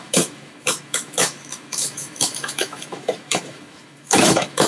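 Perforated cardboard box being pressed and pushed apart by hand: scattered small cracks and crinkles as the perforations give, with a longer, louder rustle about four and a half seconds in.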